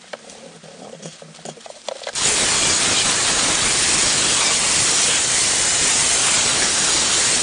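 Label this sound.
angle grinder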